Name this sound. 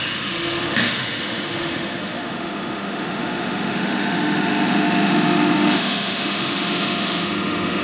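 forging hammer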